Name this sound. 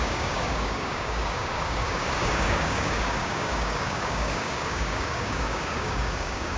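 ocean surf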